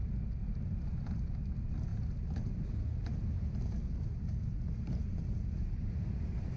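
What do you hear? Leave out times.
Steady, heavy wind buffeting on the microphone of a DN iceboat sailing fast over smooth lake ice, mixed with the low rumble of its steel runners on the ice.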